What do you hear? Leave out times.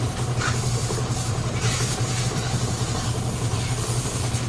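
An engine idling with a steady, unchanging low hum.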